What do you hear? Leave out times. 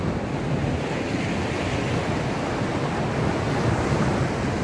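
Choppy sea surf washing in and drawing back along a rocky shore.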